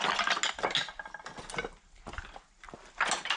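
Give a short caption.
Footsteps on loose slate rubble.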